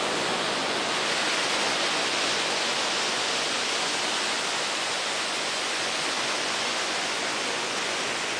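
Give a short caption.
Small ocean waves breaking and washing into the shallows.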